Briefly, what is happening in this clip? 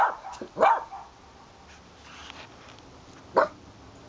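A Cavalier King Charles Spaniel barking outdoors: a longer call with a wavering pitch.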